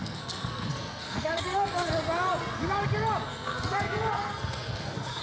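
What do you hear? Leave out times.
Basketball game play on a hardwood gym floor.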